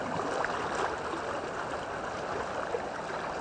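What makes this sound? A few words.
waves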